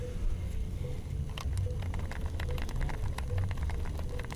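Water lapping and ticking against the hull of a small wooden boat in many small irregular splashes, over a steady low rumble.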